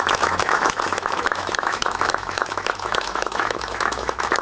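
A small group of people applauding, many overlapping hand claps at a steady level.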